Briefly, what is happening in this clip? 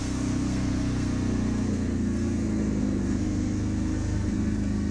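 Kawasaki KVF 750 Brute Force ATV's V-twin engine running under way, its pitch rising and falling as the throttle is opened and eased off.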